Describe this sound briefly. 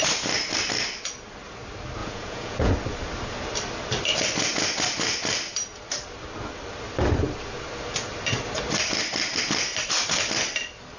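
Air hammer driving a ring gear off a differential carrier.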